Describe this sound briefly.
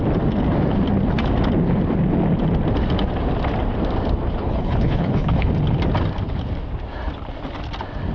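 Wind buffeting the camera's microphone as a mountain bike rides a dirt trail, with scattered clicks and rattles from the bike and loose ground.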